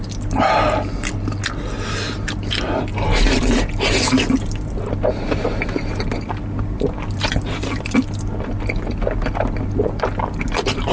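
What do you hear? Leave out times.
Close-up mouth sounds of eating: steady chewing with many crisp, crunchy bites of raw zucchini.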